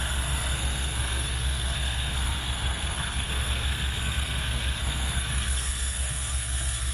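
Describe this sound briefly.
Steady turbine and rotor noise of a US Coast Guard MH-65 Dolphin helicopter in a hover, heard from inside the cabin with the side door open, with a deep hum and a broad rushing hiss.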